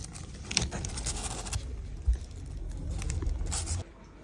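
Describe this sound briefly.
Rustling and light crackling with handling noise over a low rumble.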